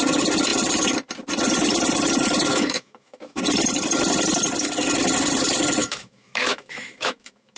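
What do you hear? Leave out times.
Angle grinder grinding a steel part clamped in a vise, its pitch dipping under load.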